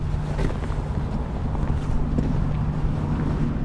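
Footsteps on gravel, irregular short crunches, over a steady low hum.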